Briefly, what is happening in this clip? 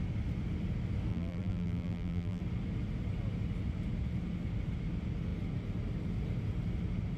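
Cabin noise inside an Airbus A320 airliner descending on approach: a steady rumble of jet engine and airflow with a steady low hum in it.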